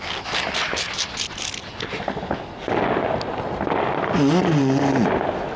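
Fireworks going off: a quick run of sharp crackles for the first two seconds, then a sudden louder, steady rush of noise from about three seconds in. A person's voice is heard briefly near the end.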